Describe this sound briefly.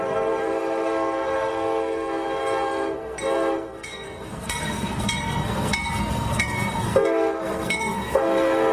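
A freight train's lead locomotive, a GE AC4400CW, sounds its air horn in several blasts.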